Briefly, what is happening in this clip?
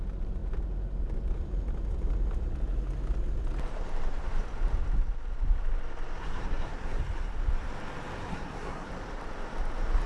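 A vehicle driving along a road: engine running with road and wind noise on the microphone.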